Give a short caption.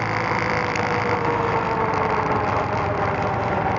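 Kawasaki 454 LTD's parallel-twin engine running steadily while the bike is ridden, under a haze of wind and road noise.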